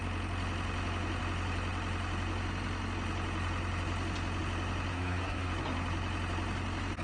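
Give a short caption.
JCB 3DX backhoe loader's diesel engine running steadily as the backhoe digs.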